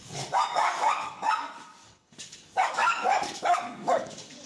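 A dog barking in two quick volleys of several barks each, with a brief pause about two seconds in.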